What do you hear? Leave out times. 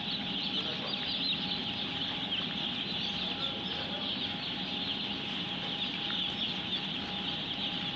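Hundreds of newly hatched broiler chicks peeping all at once, a dense, unbroken chorus of high-pitched cheeps, over a faint steady hum.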